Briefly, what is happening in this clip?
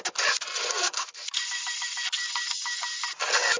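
A small hammer tapping wooden wedges into a plywood corner clamp to pull a plywood edge together: a quick series of sharp knocks.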